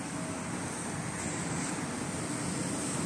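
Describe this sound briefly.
Road traffic on a busy multi-lane street below: a steady wash of car and bus noise that slowly grows louder.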